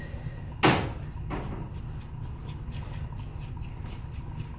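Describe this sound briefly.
Small clicks and taps from a precision screwdriver working the tiny back-case screws of a smartwatch.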